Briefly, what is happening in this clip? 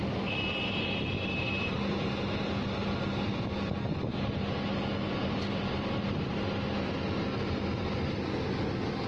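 Diesel engine of heavy construction machinery running steadily.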